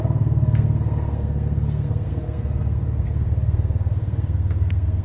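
Diesel tractor engine idling steadily, a low, even pulsing drone.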